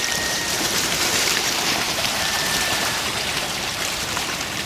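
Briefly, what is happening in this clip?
A boat under way.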